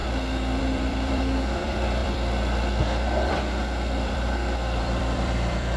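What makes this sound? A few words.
excavator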